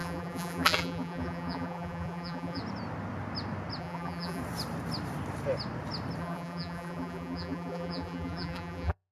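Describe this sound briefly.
A few sharp clacks of short wooden fighting sticks striking each other.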